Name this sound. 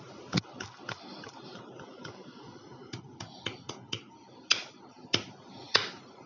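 hands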